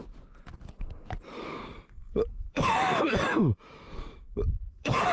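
A man coughing and spluttering after choking on a sip of beer. Two loud, rough coughing fits, one near the middle and one near the end, with small gasping sounds before them.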